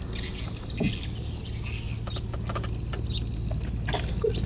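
Hand paddling of a small wooden boat: the paddle dipping and dripping in the water, with scattered light clicks and a couple of knocks of the paddle against the hull, one about a second in and a cluster near the end, over a steady low hum.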